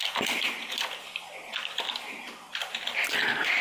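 Typing on a computer keyboard: a quick, irregular run of faint keystrokes as a short word is typed.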